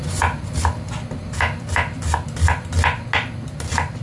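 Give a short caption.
Chef's knife slicing an onion on a plastic cutting board.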